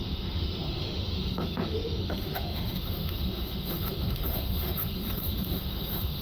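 Hands handling a GoPro camera and its packaging: two sharp clicks close together about one and a half seconds in, then small scattered ticks and scrapes as fingers work at the camera in its foam insert, over a steady background hum.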